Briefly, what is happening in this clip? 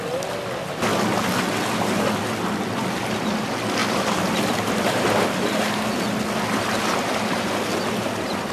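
A boat engine running steadily at a low pitch under the rush of choppy water, with waves slapping and splashing loudly a few times.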